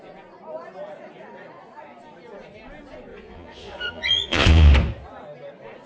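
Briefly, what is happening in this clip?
Low murmur of voices.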